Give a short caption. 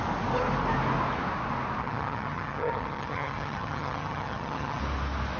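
Seafront street ambience: traffic on the road and people about.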